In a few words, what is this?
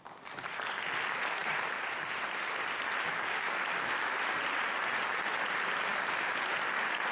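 applause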